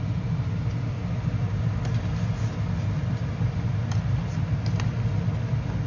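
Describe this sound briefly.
White countertop electric blender grinding red chilli paste.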